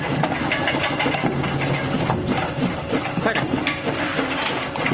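Stainless-steel commercial French fry cutting machine running, its motor humming steadily while whole potatoes are fed in and sliced into strips, with irregular knocks and clatter as the potatoes hit the cutter and the strips are thrown out.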